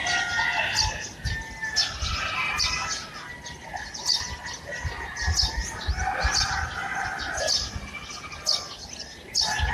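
Morning bird chorus: many birds chirping and singing in quick short notes, with longer, lower calls near the start, in the middle and near the end.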